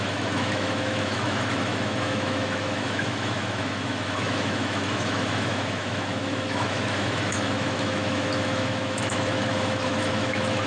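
Steady background hiss of a recording room with a faint low hum, and a few faint computer-mouse clicks as context menus are opened.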